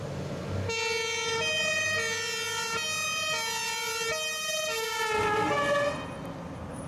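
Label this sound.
fire engine horn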